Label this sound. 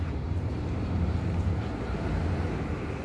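traffic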